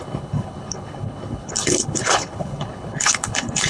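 Crinkling of the plastic wrapper on an unopened rack pack of baseball cards as it is picked up and handled, in two short bursts of crackles, about two seconds in and again near the end.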